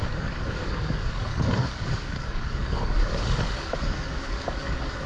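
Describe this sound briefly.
Fast river current rushing and splashing around a plastic kayak, with wind rumbling on the microphone.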